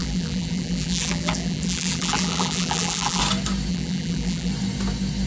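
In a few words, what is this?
eyeliner pen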